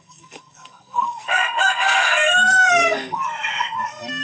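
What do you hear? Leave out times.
Rooster crowing.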